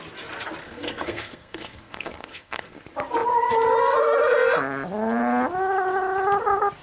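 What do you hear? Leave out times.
Domestic hen calling: two spells of long, wavering, drawn-out calls.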